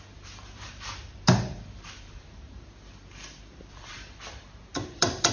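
A single hard knock about a second in, then four quick sharp knocks in under a second near the end, with faint light taps between.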